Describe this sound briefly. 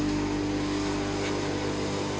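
Large hammer mill wood crusher running continuously, crushing shredded fresh high-moisture wood into sawdust, with a steady hum.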